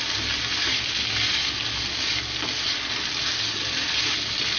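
Spatula stirring and scraping a thick grated papaya and potato curry around a non-stick kadai, over a steady sizzle of the dish frying on the gas flame.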